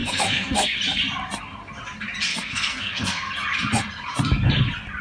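Cockatiel chicks about twenty days old giving harsh, raspy begging calls over and over, in short hissing bursts with a few sharper chirps among them.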